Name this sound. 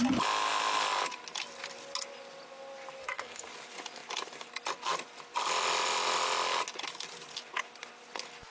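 sewing machine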